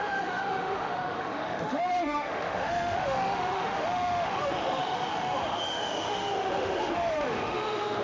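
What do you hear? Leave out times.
Boxing crowd shouting and cheering, many voices at once in a continuous din.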